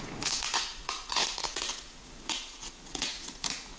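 Hands handling the clear plastic packet of a phone screen protector: stiff plastic crinkling with irregular sharp crackles.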